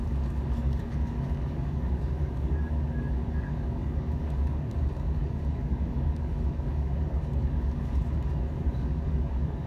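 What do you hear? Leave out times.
Steady cabin noise of a Bombardier CRJ900 regional jet on its approach: a deep roar of airflow and the rear-mounted turbofan engines, with a steady low hum running through it.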